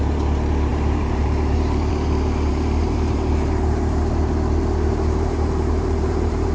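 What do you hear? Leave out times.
Tractor-driven grain thresher running steadily under load, powered by the tractor's diesel engine, a constant, even machine hum.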